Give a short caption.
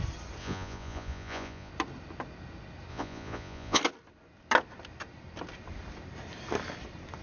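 Plastic clicks, knocks and scrapes as a 2004 Mazda 6 headlight assembly is wiggled and pulled free of its mounts, with a few sharper knocks scattered through.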